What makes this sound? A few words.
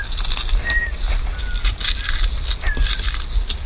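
plastic packaging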